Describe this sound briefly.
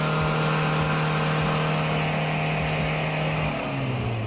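Off-road 4x4's engine revving hard while the vehicle is stuck in sand during a winch recovery. The revs rise and fall.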